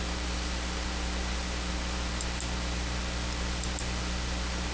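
Steady low electrical hum with background hiss from the recording, with a few faint ticks about two and a half seconds and four seconds in.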